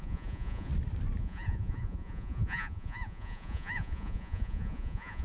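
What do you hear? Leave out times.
Snow geese calling: repeated short, high honks, many overlapping, over a steady low rumble of wind on the microphone.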